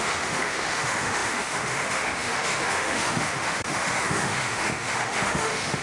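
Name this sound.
applause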